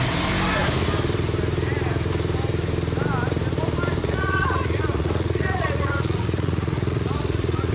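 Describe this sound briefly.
Dirt bike engines running among a group of bikes.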